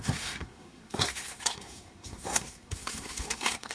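Paper stickers being peeled off their backing sheet and pressed onto planner pages: irregular rustling and crackling of paper, with a short lull about a second in.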